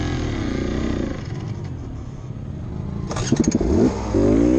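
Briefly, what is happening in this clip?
Dirt bike engine running.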